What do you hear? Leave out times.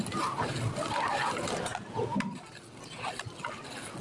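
Dry clods of earth crushed and crumbled by hand, crunching and crackling unevenly as grit and dust fall away.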